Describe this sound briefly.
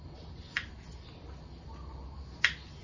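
Kitchen knife slicing a cucumber on a plastic cutting board.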